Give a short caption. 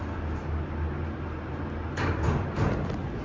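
Steady low hum inside a vintage Montgomery hydraulic elevator cab.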